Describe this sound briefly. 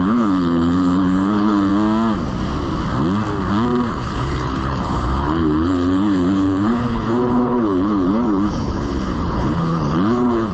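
Motocross bike engines racing on a dirt track, the revs repeatedly climbing and dropping with throttle and gear changes.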